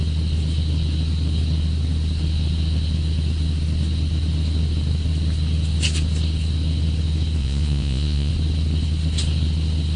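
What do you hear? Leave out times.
A steady low hum with a faint high-pitched whine above it, unchanging throughout, with a few faint clicks scattered through it.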